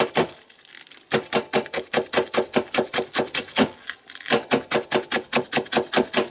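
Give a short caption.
Kitchen knife shredding cabbage on a plastic cutting board: runs of fast, even chops with short pauses between them.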